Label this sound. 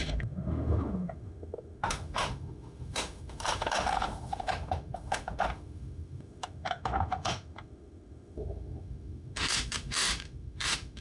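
marbles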